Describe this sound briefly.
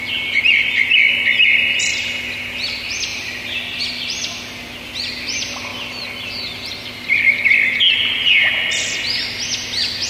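Birds chirping, with four louder bursts of quick, high calls and quieter chirping between them, over a faint steady hum.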